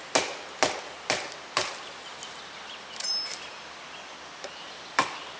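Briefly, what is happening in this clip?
Ontario Old Hickory 30 cm knife chopping through a small wooden log.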